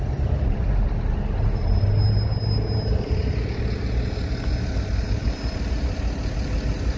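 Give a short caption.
Steady road-vehicle noise.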